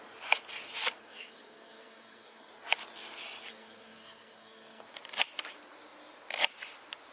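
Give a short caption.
Steady high insect chirring under a run of sharp clicks and knocks.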